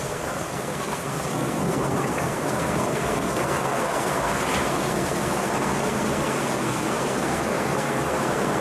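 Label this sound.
rainstorm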